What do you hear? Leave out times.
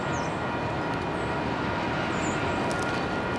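Diesel locomotive running steadily as it approaches slowly down the track.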